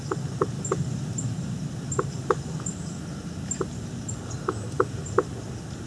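Woodpecker pecking at a tree: about nine sharp wooden knocks, irregularly spaced and mostly in quick groups of two or three. Faint high ticks come about twice a second throughout.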